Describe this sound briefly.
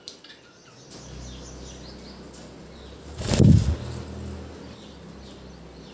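Budgerigars chirping faintly.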